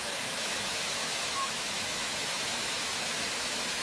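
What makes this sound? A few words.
waterfall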